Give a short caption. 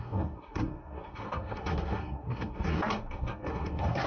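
Scattered clicks and knocks of a person handling tools and parts in a pickup bed under a truck cap.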